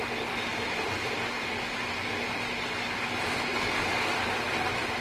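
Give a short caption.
Wind rushing over an action camera's built-in microphone on a moving Bajaj Pulsar NS200.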